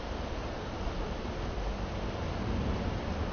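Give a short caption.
Heavy rain falling steadily, with low rolling thunder.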